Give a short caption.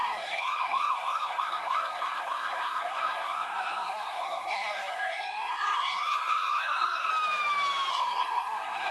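Several emergency-vehicle sirens sounding at once: fast repeating yelps overlap with slow rising-and-falling wails, joined by a steady tone that cuts in and out.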